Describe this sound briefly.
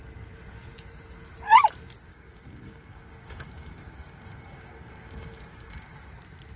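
Metal tags and leash clips on a dog's collar jingling and clicking as the leash is handled and adjusted.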